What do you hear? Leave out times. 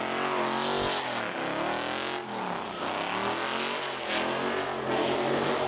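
Car engines revving hard, their pitch climbing and dropping again and again as cars drift, with tires squealing and skidding on the pavement.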